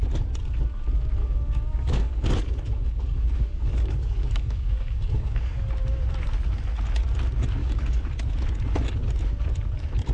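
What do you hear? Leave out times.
Wind rumbling over the microphone of a camera riding along on a moving mountain bike, with scattered clicks and knocks from the bike rattling over the trail.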